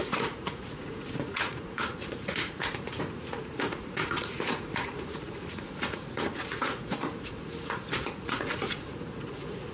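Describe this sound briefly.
A tarot deck shuffled by hand.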